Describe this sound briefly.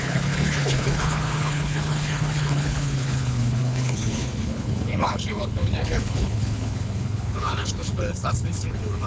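Old Mercedes-Benz sedan engine held at full throttle during a burnout, the driven wheels spinning after the clutch is dropped. The revs stay high and steady.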